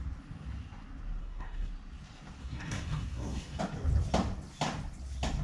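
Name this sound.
footsteps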